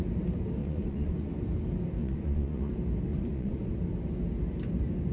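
Cabin noise of a jet airliner taxiing, heard from inside the cabin: a steady low rumble of the engines and rolling airframe, with a constant hum running through it.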